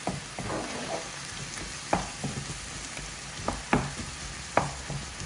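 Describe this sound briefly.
Chopped onion and tomatoes frying gently in oil in a non-stick frying pan, a steady low sizzle.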